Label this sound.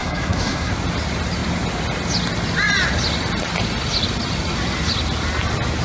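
crow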